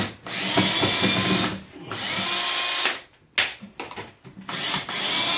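Power drill running in three bursts of about one to one and a half seconds each, with short pauses between. Each run winds up to speed and then holds a steady whine.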